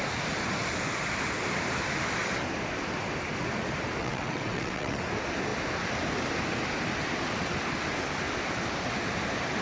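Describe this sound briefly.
Swollen mountain river in fast flow, its water rushing steadily over rocks.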